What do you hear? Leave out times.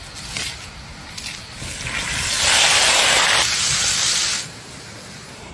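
Steaks sizzling in butter in a cast iron pan.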